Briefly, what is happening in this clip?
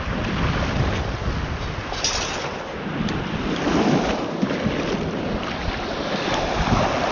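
Small waves washing in and out over the sand in shallow water.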